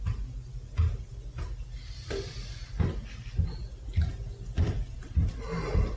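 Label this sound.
thumps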